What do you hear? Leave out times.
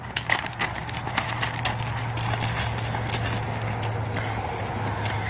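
A horse's hooves on gravel as it is led at a walk.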